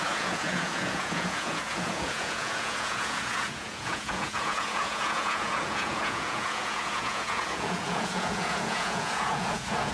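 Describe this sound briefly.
High-pressure washer jet blasting mud off a truck's axle and tyres.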